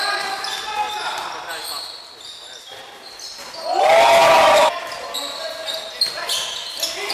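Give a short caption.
Basketball game in an echoing sports hall: a ball bouncing on the wooden court with players moving around.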